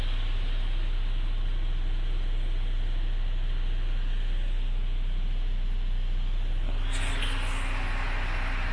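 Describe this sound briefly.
MAN TGX 26.440's common-rail 440 bhp turbo diesel engine running steadily at idle, heard from inside the cab as a low, even drone.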